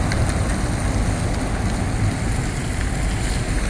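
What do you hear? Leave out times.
Steady outdoor background noise: a low rumble under a soft hiss, with no distinct events.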